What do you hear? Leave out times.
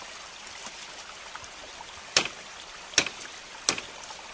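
Steady trickle of running water at a small hillside stream or pool where birds bathe, with a few sharp clicks.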